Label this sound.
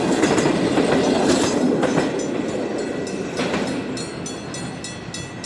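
train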